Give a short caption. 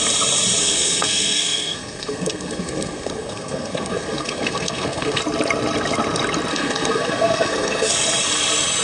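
Scuba diver breathing through a regulator underwater.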